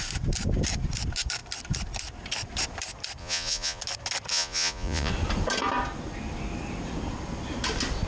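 A cordless drill-driver backing out the oil pan bolts on an engine block, a quick run of sharp, even clicks about five or six a second. It stops a little before halfway through, followed by a louder clatter as the cast aluminium oil pan is worked loose, and a shorter one later.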